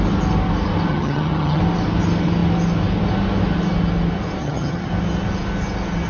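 Steady low hum over a rumbling background noise.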